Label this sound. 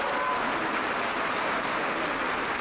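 audience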